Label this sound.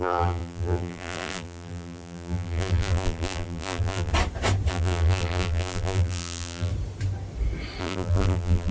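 paintbrush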